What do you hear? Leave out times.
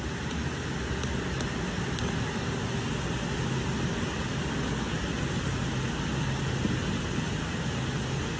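Steady low rumbling background noise.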